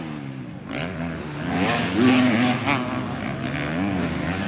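250cc motocross bikes racing on the track, engines revving hard, their pitch rising and falling with each gear change and throttle blip.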